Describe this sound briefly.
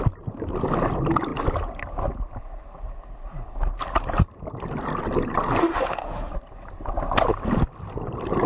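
Whitewater rapid churning around a kayak, with the water washing over and under the camera. Loud rushing and gurgling water with many sharp splashes and knocks through the first two thirds.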